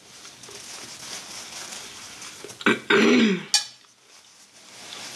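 Soft handling noise of hands and a paper napkin at the table, then about three seconds in a short, loud voiced sound from the eater, its pitch rising and falling, followed by a single click.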